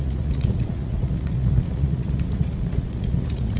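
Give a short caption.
Wood campfire burning: irregular sharp crackles and pops over a steady low rumble.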